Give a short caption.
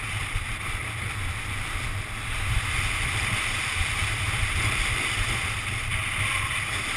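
Downhill mountain bike riding fast over a rough dirt trail, heard from a camera on the bike or rider: steady wind buffeting on the microphone with the rumble and rattle of the bike over bumps.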